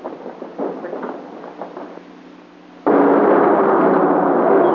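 Hurried boot steps and clatter of several men rushing out across a wooden floor, thinning out. About three seconds in, a sudden loud, steady rush of 1930s cars speeding on a dirt road.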